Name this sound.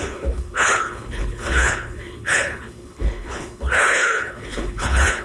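breathing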